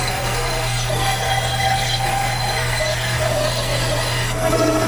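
Bandsaw running steadily, its blade cutting through a thick walnut block to free the round bead blanks that were bored with a hole saw.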